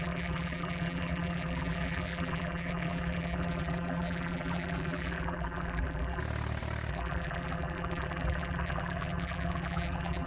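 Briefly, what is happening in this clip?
1937 Case Model C tractor's four-cylinder engine idling steadily.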